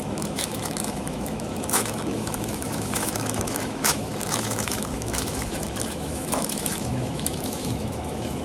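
Steady low rumble of background noise, with a few brief crackles of clear plastic wrap being handled around a lump of clay, about two, four and six and a half seconds in.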